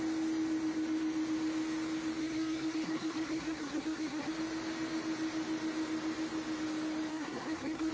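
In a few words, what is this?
floor scrubber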